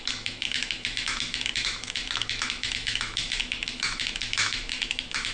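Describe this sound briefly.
Fast, continuous two-handed typing on a KBD75V2 custom mechanical keyboard with a stacked-acrylic gasket-mount case, acrylic plate with plate foam, KTT White switches, tuned and lubed Durock V2 stabilizers and PBT keycaps.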